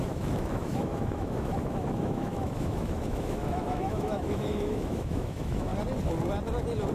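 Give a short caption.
Wind buffeting the microphone of a moving motorcycle, a steady rush with the bike's engine running underneath.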